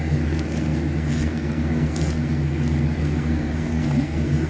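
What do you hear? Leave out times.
Steady low machine hum, even and unchanging, with a few faint ticks over it.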